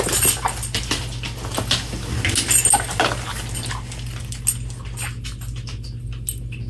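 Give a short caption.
A dog moving about.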